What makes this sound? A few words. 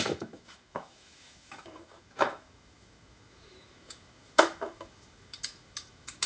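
hiss and metal clicks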